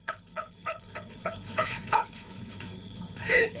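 A man laughing hard in a rapid string of short, high cackles, about four a second, tailing off after roughly two seconds; talk picks up again near the end.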